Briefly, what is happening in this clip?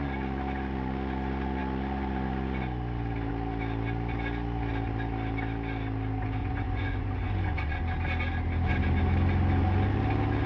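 Side-by-side UTV engine running at low trail speed, its pitch stepping up and down with the throttle.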